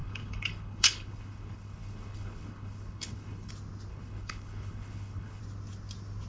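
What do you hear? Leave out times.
Screwdriver turning a small screw into a plastic model dashboard part.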